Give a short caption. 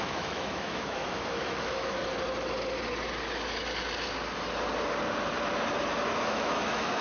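Heavy diesel tractor-trailers hauling grain passing one after another on a highway: engines running and tyres rumbling.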